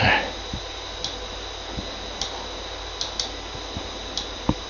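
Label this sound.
computer mouse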